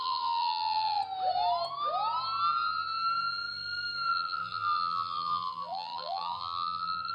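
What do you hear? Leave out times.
Emergency siren in a slow wail. Each cycle rises quickly, holds briefly.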